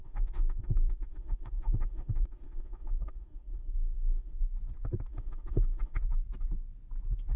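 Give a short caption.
Silicone spatula stirring and scraping a thick slime mixture in a glass bowl, with sharp clicks against the glass over a heavy low rumble.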